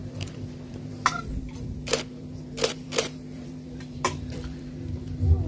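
A metal holy-water sprinkler (aspergillum) clinking against its metal bowl as it is dipped and shaken, a handful of sharp, separate clinks at uneven intervals, over a steady low hum.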